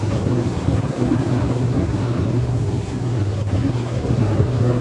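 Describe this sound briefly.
A sightseeing boat's engine running with a steady low drone, mixed with wind on the microphone and the rush of choppy water.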